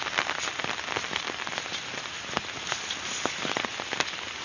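Steady rain, with many separate drops ticking on a fabric umbrella held just overhead.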